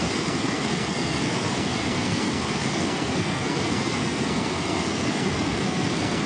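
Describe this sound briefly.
The Zambezi River pouring over the lip of Victoria Falls.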